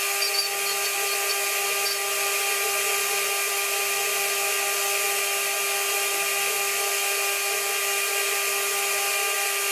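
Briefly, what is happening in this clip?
CNC router spindle, an ELTE three-phase motor, running with a steady high-pitched whine while a small bit engraves a wooden block.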